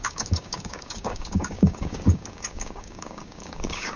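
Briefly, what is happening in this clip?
Bengal kitten suckling at a feeding-bottle nipple: a fast, irregular run of small clicks and smacks from its mouth.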